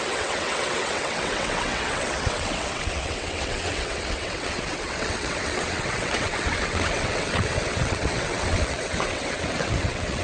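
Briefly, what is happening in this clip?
Mountain stream running over rocks and spilling from a small stone weir, a steady rushing hiss.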